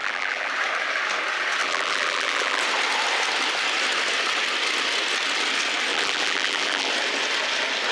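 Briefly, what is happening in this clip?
OO gauge model trains running on the layout's track, a steady rolling and motor noise with a faint clickety-clack from the rails.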